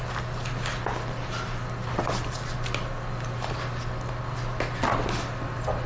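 Courtroom room tone: a steady low hum with a few light clicks and knocks, the sharpest about a second in, just after two seconds and about five seconds in.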